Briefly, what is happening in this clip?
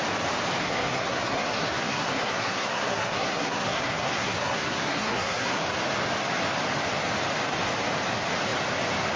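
Waterfall: a steady, even rush of falling water.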